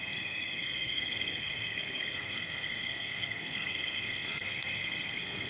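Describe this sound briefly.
Night insects, crickets, chirring steadily in several high-pitched tones.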